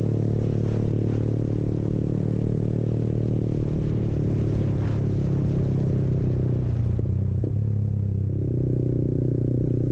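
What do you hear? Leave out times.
Yamaha MT-15's 155 cc single-cylinder engine running through an aftermarket Akrapovic exhaust, heard from the rider's seat on the move.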